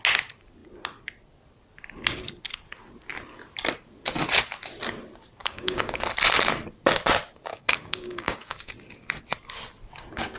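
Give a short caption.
Small paper condiment sachets for ketchup and chilli flakes being crinkled, torn open and shaken, heard as scattered rustles and crackles.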